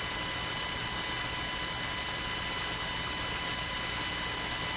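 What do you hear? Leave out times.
Steady telephone-line static on a conference call: an even hiss with a constant buzzing tone and no voices.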